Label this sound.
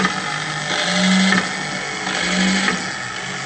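model turntable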